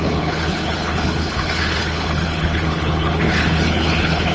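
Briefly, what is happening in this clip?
Diesel engine of a Plasser & Theurer Duomatic track tamping machine running steadily as the machine travels along the track: a constant low drone.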